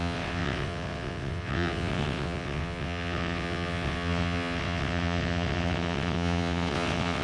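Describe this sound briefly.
Off-road 4x4 race vehicle's engine revving up and down repeatedly.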